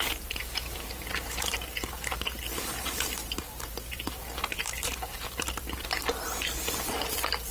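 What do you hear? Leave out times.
Close-up chewing and biting of miniature candy hamburgers made from a Popin' Cookin' DIY candy kit, with many small sticky mouth clicks and smacks.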